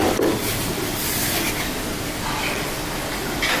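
A plastic mains plug pushed into a power-strip socket: a sharp click right at the start and a smaller one just under half a second later, then faint room hiss.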